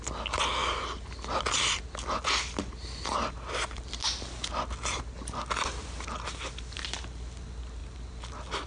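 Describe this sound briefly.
A large wad of bubblegum chewed with the mouth open.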